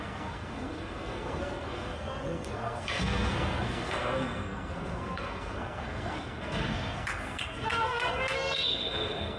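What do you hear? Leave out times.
Indoor ice rink during a youth hockey game.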